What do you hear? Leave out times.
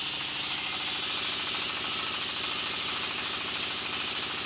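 Sawmill saw machinery running steadily, a high whine over a low mechanical drone and rattle.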